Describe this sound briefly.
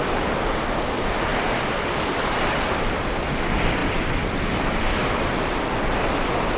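Surf washing onto a sandy beach, with strong wind buffeting the microphone in a steady low rumble.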